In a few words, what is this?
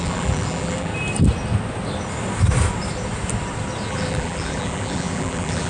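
record sleeves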